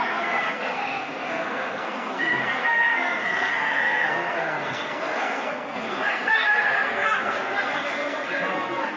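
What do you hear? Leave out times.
Gamecocks crowing several times over the steady din of a large crowd of men talking.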